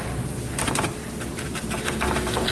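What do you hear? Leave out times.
Small scattered taps and brief scrapes of a paintbrush picking up and working oil paint on a wooden palette.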